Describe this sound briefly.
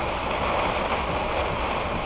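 Heavy rain pouring down in a steady hiss during a thunderstorm.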